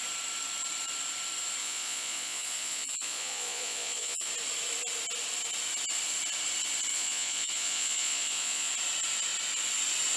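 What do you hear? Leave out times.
HDPE pipe extrusion machine running.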